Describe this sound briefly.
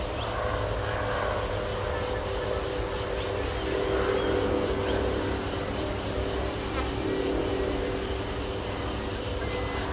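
Insects trilling steadily in a high, fast-pulsing chorus, over a low wind rumble on the microphone.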